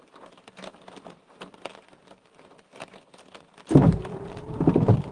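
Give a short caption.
Car windshield wipers on an intermittent setting.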